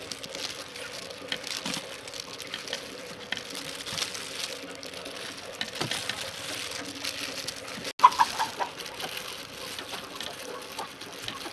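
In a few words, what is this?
chicken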